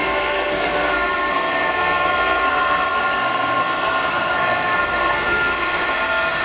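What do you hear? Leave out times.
Mollart A175 CNC twin-spindle gun drill running.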